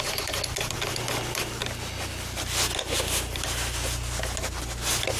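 Barrel nut of a Henry U.S. Survival Rifle (AR-7) being screwed tight onto the receiver by hand: scattered small clicks and scrapes of handled metal, with two sharper clicks about two and a half seconds in and near the end, over a low steady hum.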